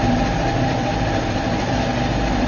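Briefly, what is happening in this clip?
Steady background hum and hiss of room noise, with a low rumble and faint steady tones running throughout, like a fan or air conditioner.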